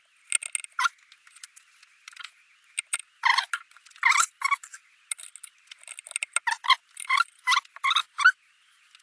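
Fingers smearing bearing grease into the hub bore of a motorcycle front wheel: a run of short, irregular, high-pitched sticky squeaks and smacks.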